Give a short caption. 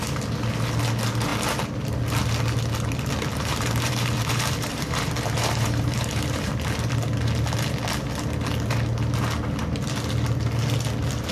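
Clear plastic bag crinkling and rustling in a steady stream of small crackles as it is handled and opened, over a steady low hum.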